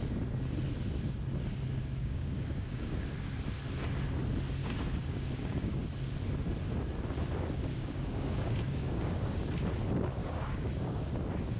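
Small fishing boat's engine running with a steady low drone, under heavy wind buffeting the microphone and the rush of rough sea.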